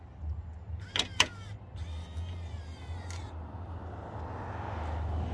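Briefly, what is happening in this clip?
A newly installed Solera power awning motor running.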